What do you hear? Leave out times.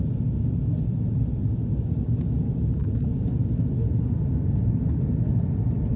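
Steady low roar of an Airbus airliner's jet engines and rushing airflow, heard from inside the passenger cabin.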